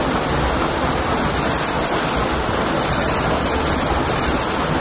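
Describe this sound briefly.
Rustling and crackling of leafy branches and dry leaves being handled and laid down as shelter bedding.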